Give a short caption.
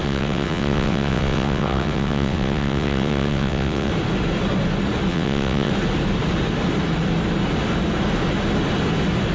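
Ship's engine-room machinery running with a loud, steady low drone that does not change, as heard in the steering gear room alongside the running main engine.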